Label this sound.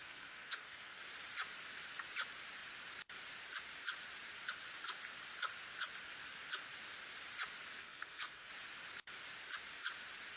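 bat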